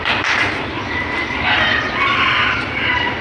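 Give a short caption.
Birds chirping in short calls.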